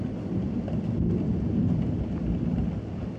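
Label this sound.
thunder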